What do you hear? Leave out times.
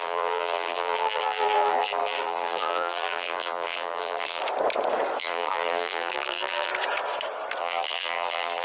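Scattered sharp clicks and clinks of hand tools being picked up and set down.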